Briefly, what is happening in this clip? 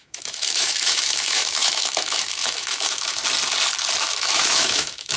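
Thin clear plastic wrapping crinkling as it is worked open by hand to get a round plastic soap box out.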